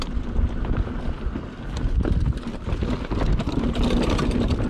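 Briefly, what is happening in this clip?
Mountain bike ridden over rough ground: wind rumbling on the microphone, with scattered rattles and knocks from the bike.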